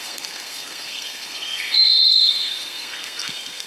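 An umpire's whistle is blown once about two seconds in, a steady high tone lasting about half a second, with a short sharp click a moment before it.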